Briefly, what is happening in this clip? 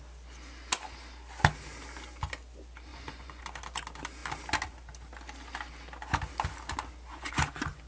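Irregular sharp clicks and taps of small hardware being worked: a screwdriver on the tiny screws of a portable CD player's plastic back, the screws set down on the bench, and the plastic case handled and pried apart.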